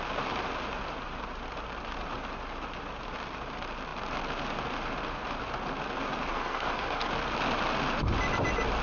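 Storm rain on the car, heard from inside the cabin as a steady hiss. Near the end, two heavy thumps about half a second apart, then a short repeated high beep.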